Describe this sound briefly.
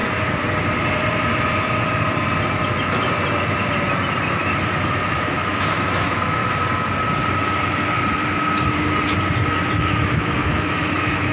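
Heavy diesel construction machinery running steadily, a continuous rumble with a steady droning whine and no hammer blows.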